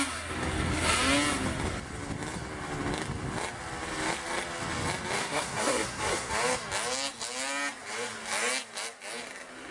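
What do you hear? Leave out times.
Snowmobile engines revving hard on a steep hill climb, their pitch rising and falling again and again as the throttle is worked.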